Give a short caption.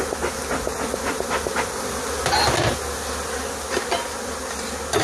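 Honeybees buzzing around an open hive.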